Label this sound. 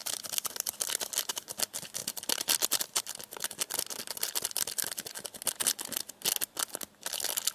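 plastic packet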